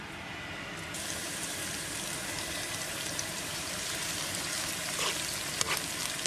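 Curry paste hitting hot oil in a wok and sizzling, starting suddenly about half a second in. A few scrapes and taps of a plastic spatula stirring the paste come near the end.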